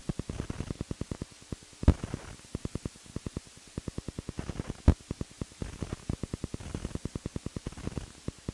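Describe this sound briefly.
Steady crackling static hiss.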